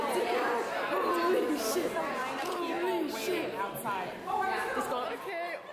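Crowd chatter: many people talking over one another in a busy room.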